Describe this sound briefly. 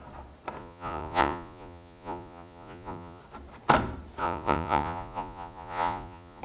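Plastic parts of a manual hand juicer being handled and fitted together: a string of clicks and knocks with some rubbing as the front section is pushed onto the juicer body, two of the knocks louder than the rest.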